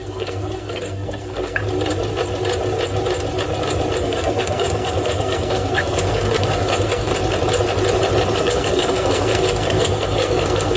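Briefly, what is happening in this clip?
Old mechanical Janome sewing machine stitching fabric at a fast, even rate.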